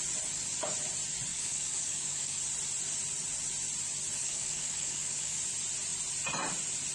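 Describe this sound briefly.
Diced beef frying in rendered sheep tail fat in a saç pan, a steady sizzle. A few light knocks of a wooden spoon stirring against the pan.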